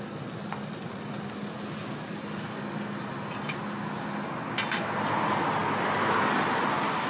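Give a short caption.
Food sizzling on a hot flat-top steel griddle as bagels, ham and fat cook, over a steady low hum.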